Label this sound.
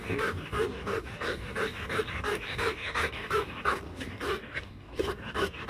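dog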